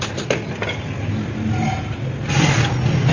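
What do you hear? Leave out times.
Light clicks and taps of thin wooden strips being handled and fitted together.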